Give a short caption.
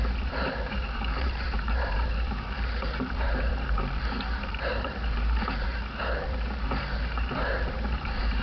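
Steady low rumble from riding a mountain bike along a paved road, heard on a bike-mounted camera microphone.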